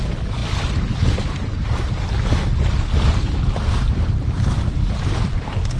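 Water rushing and splashing past the hull of a Laser Pico sailing dinghy under way, in repeated swishes of spray, over a heavy low rumble of wind buffeting the microphone.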